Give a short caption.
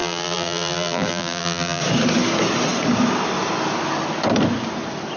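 The operator's cab door on a Link-Belt HTC-8675 truck crane sliding open.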